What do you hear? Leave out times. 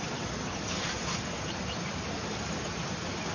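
Honey bees buzzing steadily around an open hive, a low even hum, with a couple of brief scrapes as the wooden hive frame is handled.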